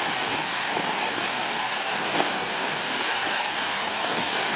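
Steady rush of ocean surf breaking on the beach in a brisk wind, with wind rumbling on the microphone.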